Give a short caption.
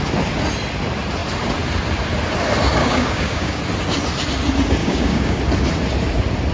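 Freight train cars, mostly autoracks, rolling past close by.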